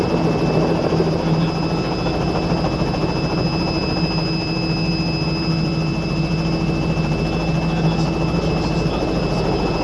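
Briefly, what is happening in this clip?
Robinson R66 helicopter's Rolls-Royce RR300 turboshaft and main rotor running as it hover-taxis, heard from inside the cockpit. A steady turbine whine rides over the rotor's drone.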